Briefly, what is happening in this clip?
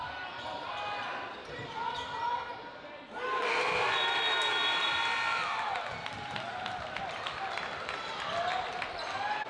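Basketball game sounds in a gym: the ball dribbling and bouncing, with many voices from players and spectators echoing in the hall.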